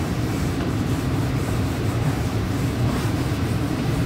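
Whiteboard eraser rubbing across the whiteboard, a faint, steady wiping sound as marker drawings are cleared.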